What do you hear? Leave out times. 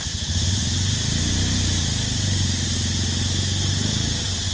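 Steady low rumble of a running engine, with fine rapid pulsing, under a constant high hiss.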